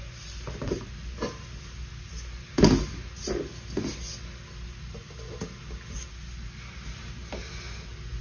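Spatula scraping moist brown sugar out of a stainless steel mixing bowl into a plastic container, with a few light knocks of bowl and spatula against the container's rim, the loudest about two and a half seconds in.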